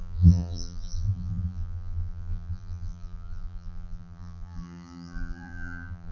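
Birds calling outdoors: scattered short chirps and whistles, with one louder harsh call near the end, over a low rumble. A high thin whine switches on and off about every second and a half.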